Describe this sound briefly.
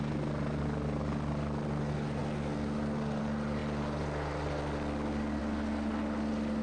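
Kawasaki BK117 helicopter's twin turbine engines spooling up on the pad: a whine rises steadily in pitch while the sound grows louder.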